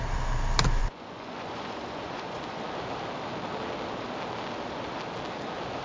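Low microphone hum and hiss with one sharp click, then, about half a second in, an abrupt cut to a steady, even hiss with no other sound.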